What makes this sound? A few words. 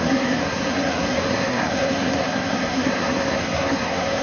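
washing machine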